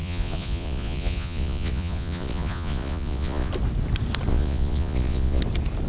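Wind rumbling on the microphone, with scattered sharp crackles and pops from a campfire cooking a steak on a wire grill; the pops come more often from about two and a half seconds in.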